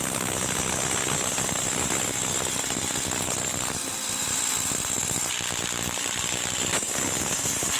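Corded hammer drill drilling upward into the balcony ceiling to anchor the top profile of a glass balcony frame, running almost without a break with a rapid hammering and a high whine, easing briefly around the middle.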